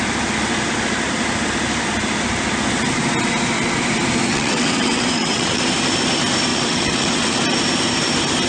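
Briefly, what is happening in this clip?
Cummins ISX15 inline-six diesel firing up abruptly on a run stand and settling to a steady idle.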